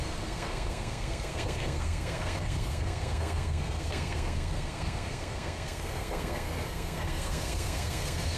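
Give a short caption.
Randen tram with nose-suspended traction motors, heard from the driver's cab.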